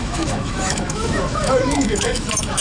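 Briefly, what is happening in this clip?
Lever handle of a uPVC glass door rattling and clicking as it is pushed and pulled, the door staying shut.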